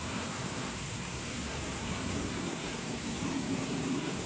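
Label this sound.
car wash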